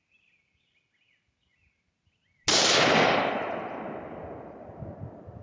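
A single shot from an AR-15 rifle with an 18-inch stainless .223 Wylde barrel, firing a 62-grain 5.56 round, a little over two seconds in. The loud report echoes and dies away over about three seconds.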